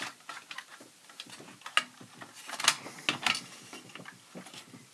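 A 3.5-inch floppy disk being pushed into the floppy drive of an Atari 1040STF, with a string of light plastic and metal clicks and rattles from the disk and the drive's bare metal case. The sharpest clicks come about two and three seconds in.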